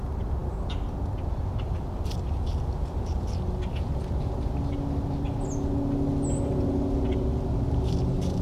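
Steady low outdoor rumble, with an engine-like drone coming up about halfway through. Light scattered clicks and rustles run through it, and two short high chirps come about two-thirds of the way in.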